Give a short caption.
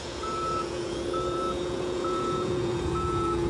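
A John Deere combine backing up.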